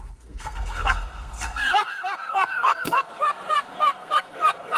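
A person laughing in a rapid run of short, high-pitched bursts, about three a second.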